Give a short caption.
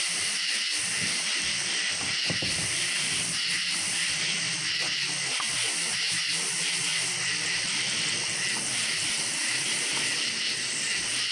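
Night chorus of calling insects.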